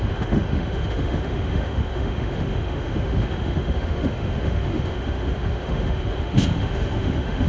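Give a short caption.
Inside a truck cab: the engine running with a steady low rumble as the truck rolls slowly through a parking lot.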